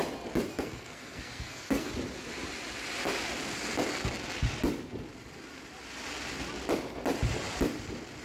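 Aerial fireworks shells bursting overhead: about a dozen sharp bangs at irregular intervals, some in quick pairs, with a short lull around the middle.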